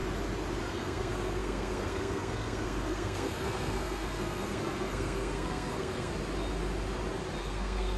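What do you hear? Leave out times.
Steady, unbroken din on a car ferry's enclosed vehicle deck: the ship's machinery drones low underneath, mixed with the engines of motorcycles and trucks driving off.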